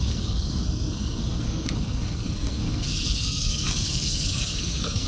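Steady high insect drone that grows louder about three seconds in, over a low rumble, with a few light clicks.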